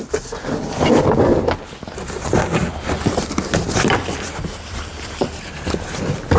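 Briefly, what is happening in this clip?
Irregular knocks, clicks and rustling scrapes as a car's leather rear seat back is handled and pushed into place against the body and trim.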